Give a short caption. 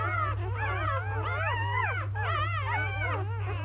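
A litter of newborn Labrador Retriever puppies squeaking and whimpering nonstop, many thin high cries overlapping each other. A steady low hum runs underneath.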